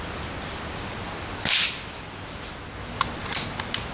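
A Daystate Huntsman Classic .177 air rifle with a shrouded barrel fires once, a sharp report that dies away quickly, about halfway through. A few smaller sharp clicks follow near the end.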